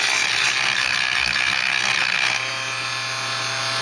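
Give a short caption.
Black & Decker RTX rotary tool with a sanding drum running against the edge of scrap sheet metal, making a harsh grinding rasp.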